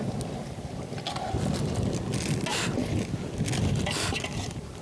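A steel ladle stirring chicken pieces in a metal cooking pot over a wood fire, with several short scrapes and clinks of the ladle against the pot. Strong wind rumbles on the microphone throughout.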